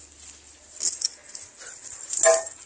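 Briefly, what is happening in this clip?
Soft crumbling and scraping of loose soil as it is pressed by hand around a newly planted banana sucker.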